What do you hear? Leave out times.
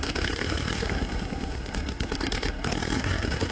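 David Brown VIG1 aircraft tug's engine running steadily at idle.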